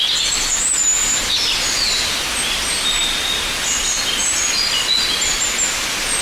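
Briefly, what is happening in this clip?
Small birds chirping, with many short, high calls and quick trills, faint over a low steady hiss.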